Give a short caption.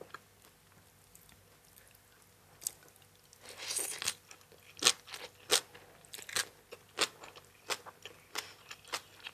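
A person eating, chewing and crunching crisp food in irregular bites.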